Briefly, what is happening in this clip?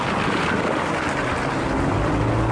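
Wind rushing over the microphone of a moving camera, over steady street traffic and road noise.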